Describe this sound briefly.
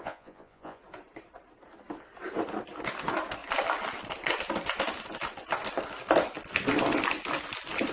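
A few light clicks and taps as the cardboard advent-calendar door is worked open.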